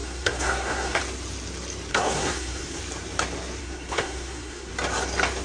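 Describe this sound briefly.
Steel spatula scraping and turning raw plantain slices in a metal kadai, in irregular strokes with a few sharper clanks.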